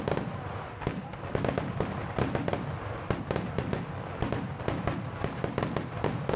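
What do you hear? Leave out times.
Finale starmine fireworks barrage.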